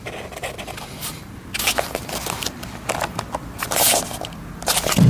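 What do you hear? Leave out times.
Paper handling.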